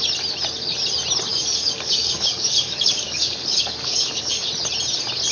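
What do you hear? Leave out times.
A crowd of day-old chicks peeping together, many short, high, falling chirps overlapping continuously. The sound is faint.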